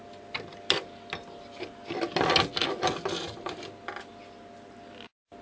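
Pliers levering and snapping parts off a washing machine motor-drive circuit board: a string of sharp clicks and cracks, with a burst of crunching plastic about two seconds in.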